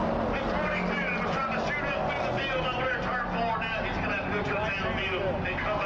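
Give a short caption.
A pack of Ford Crown Victoria stock cars racing on a dirt oval, their V8 engines running together in a steady din, many pitches rising and falling as the cars accelerate and lift through the turns.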